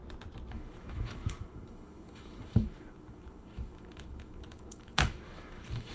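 Small clicks and scrapes of fingernails working a laptop battery cable connector loose from its motherboard socket, with a sharp click about two and a half seconds in and a louder one about four and a half seconds in as the connector comes free.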